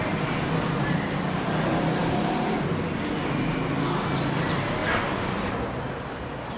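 Steady low hum of city road traffic, a continuous wash of engines and tyres.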